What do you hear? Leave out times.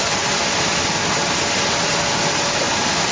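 Cabin noise of an Orion V transit bus at highway speed on wet pavement: a steady rush of tyre spray and road noise over the engine, with a faint steady whine.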